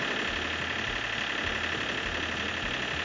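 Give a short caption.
John Deere 4400 tractor's three-cylinder Yanmar diesel engine idling steadily.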